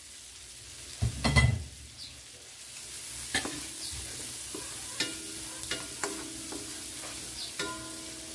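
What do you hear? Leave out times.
Shallots and garlic sizzling in a nonstick wok while a wooden spatula stirs and scrapes them. Sharp taps of the spatula against the wok leave the pan ringing briefly.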